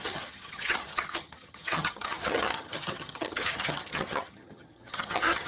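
Latex 260 twisting balloons rubbing and squeezing against each other and against the hands as they are wrapped and twisted into a pinch twist, an irregular scrunching rub that comes and goes.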